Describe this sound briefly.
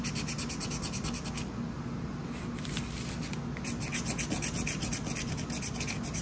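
A lottery scratch-off ticket being scratched, its coating scraped off in quick repeated strokes. There are two runs of scratching.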